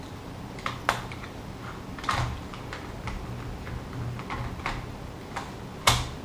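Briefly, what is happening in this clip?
Scattered plastic clicks and taps from hands handling a Dell Inspiron 15R 5537 laptop's case while its battery is fitted back in.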